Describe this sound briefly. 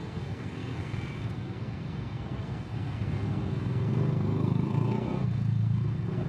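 Street traffic of small motorcycles and scooters running and passing close by, with the steady hum of their engines and people's voices chattering.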